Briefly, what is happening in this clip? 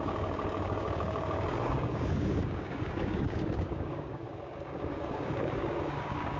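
Hino J08C six-cylinder truck diesel running at idle on its test start after a replacement air compressor and the injection pump were fitted, checked for sound and timing.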